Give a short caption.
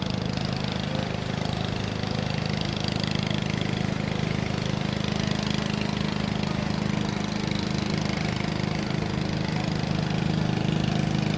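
An engine running steadily at one even speed, a low hum with hiss above it.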